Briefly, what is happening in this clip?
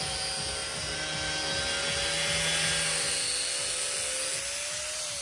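DeWalt angle grinder with a thin cut-off wheel cutting through the plastic front bumper cover of a Subaru Crosstrek, a steady high whine.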